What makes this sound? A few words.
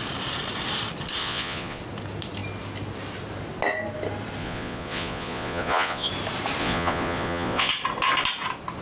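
hammer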